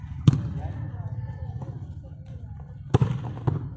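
Sharp smacks of a volleyball being struck by players' hands: one about half a second in, then two more about half a second apart near the end, over the voices of players.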